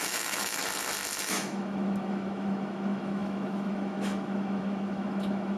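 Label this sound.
welder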